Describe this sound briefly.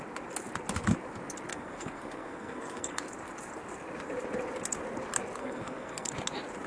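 Light clicks and taps of plastic and metal laptop parts being handled and fitted as the Alienware m15 R6's cooling fan and heatsink are set back into the chassis.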